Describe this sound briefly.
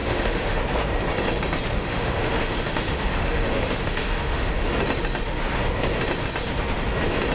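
Freight cars rolling past close by: a steady rumble of steel wheels on the rails, with the wheels clacking on the track.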